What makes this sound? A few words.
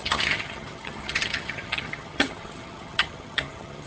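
crokinole discs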